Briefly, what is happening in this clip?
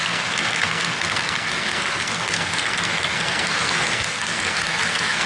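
HO scale model freight cars rolling past on the layout track.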